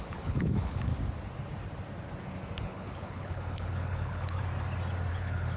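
A low, steady mechanical hum, like a distant motor, that grows louder about three and a half seconds in, with a soft thump near the start and a few faint ticks.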